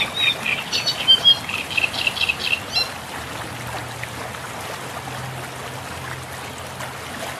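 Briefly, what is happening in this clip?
Birds singing in four spells of rapid, repeated chirps over a steady background rush like running water.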